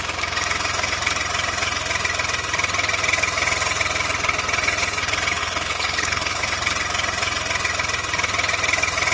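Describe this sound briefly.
A steady engine sound like a truck idling: a deep, even hum with no change in pitch or level.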